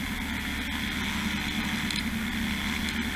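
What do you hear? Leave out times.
Steady underwater rush of water flowing past a trolled camera housing, with the low, even drone of the trolling boat's motor carried through the water. A few faint ticks sound over it.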